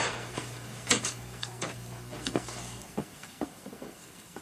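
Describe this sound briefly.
Handling noise of things being moved about on a shelf as a model kit box is fetched: light scattered knocks and rustling.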